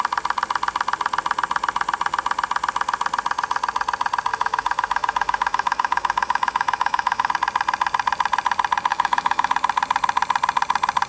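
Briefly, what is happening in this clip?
Small hot air engine with a glass cylinder running steadily, its crank and linkage making a rapid, even mechanical ticking.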